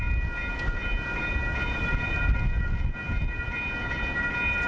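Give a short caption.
Railroad crossing bell ringing steadily over the low rumble of two freight trains of boxcars and tank cars rolling past side by side on parallel tracks.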